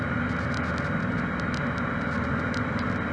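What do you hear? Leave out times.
Cessna 152's Lycoming O-235 four-cylinder engine and propeller running steadily in cruise flight, heard inside the cabin.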